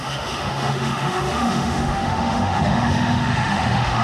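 Stadium Super Truck racing trucks' V8 engines running hard as several trucks race past, a steady engine drone that grows a little louder after about a second.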